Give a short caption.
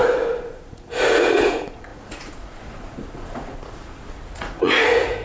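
A man breathing hard through a set of heavy Romanian deadlifts.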